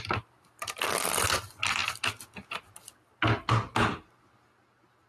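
Tarot cards being handled and shuffled over a table: a few sharp knocks, a short rustle of shuffling about half a second in, then a few more knocks about three seconds in.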